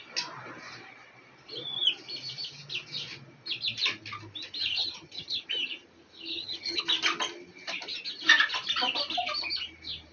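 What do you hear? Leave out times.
Young chickens settling on their roost perch: a steady stream of short, high peeping chirps with soft clucks, and now and then a brief flutter of wings as a bird shifts along the pole.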